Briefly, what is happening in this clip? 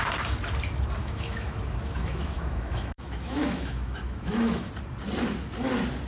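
Water running from a garden hose onto the floor of an empty frame swimming pool, a steady trickling and splashing over a low rumble.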